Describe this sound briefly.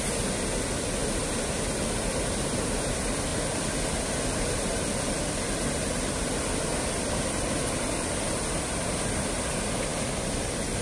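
Water pouring over a concrete river weir below a sluice gate.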